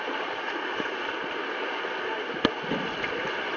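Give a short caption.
Small waves lapping and gurgling against a sea kayak, low and steady.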